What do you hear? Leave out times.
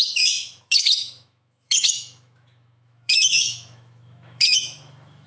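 Lovebird giving repeated shrill chirps, short sharp calls coming in irregular clusters with brief gaps between them.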